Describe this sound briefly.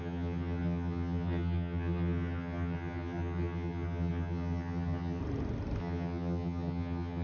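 Tugboat's diesel engine running steadily while it tows a barge on a taut towline.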